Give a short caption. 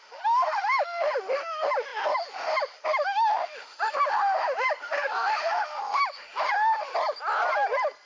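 A team of harnessed sled dogs barking and yipping, many dogs calling over one another.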